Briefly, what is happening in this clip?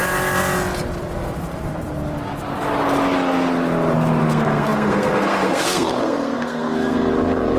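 Chevrolet C7 Corvette Stingray's 6.2-litre LT1 V8 under hard acceleration through its manual gearbox.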